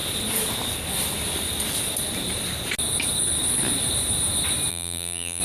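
Steady chorus of insects: two unbroken high-pitched drones, one above the other, with a few faint clicks around the middle.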